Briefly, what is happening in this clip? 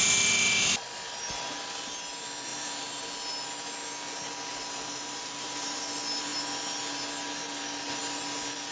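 Workshop grinding machinery running steadily: an even hiss with a constant hum.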